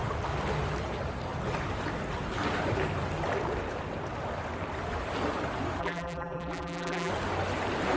Allée de Barcelone, Toulouse, France - water Sound Lock Boat
water Sound, Lock, trafic Sound road